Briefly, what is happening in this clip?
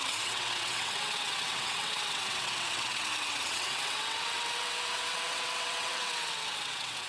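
Ryobi corded angle grinder running free with no load, fed from a UPS inverter running on battery.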